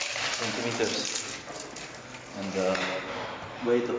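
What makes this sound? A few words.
tape measure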